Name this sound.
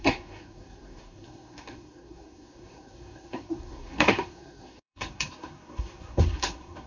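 kitchen sounds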